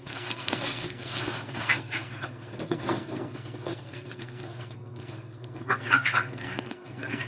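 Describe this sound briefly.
A cardboard box and its plastic packaging being handled and opened: irregular knocks, rustles and crinkles, over a steady low hum.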